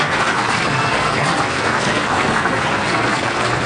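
Audience applauding, a steady even clapping.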